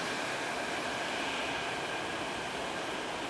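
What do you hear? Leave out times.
CAF/Mitsubishi Series 500 metro train pulling out of the station and running off into the tunnel.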